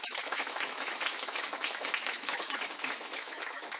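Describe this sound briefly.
Audience applauding.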